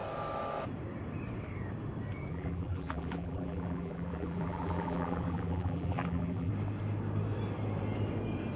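Audi R8's 4.2 V8 on its stock exhaust, idling with a low, steady hum, with a few faint clicks.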